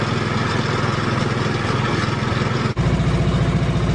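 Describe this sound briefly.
Wooden roller coaster trains rumbling over the track, a loud continuous rumble heard in several short clips joined by abrupt cuts.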